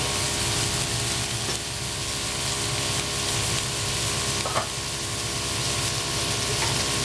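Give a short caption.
Thinly sliced pork frying in a hot frying pan.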